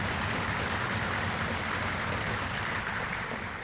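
Audience applauding in a large hall, a faint, steady patter of many hands clapping.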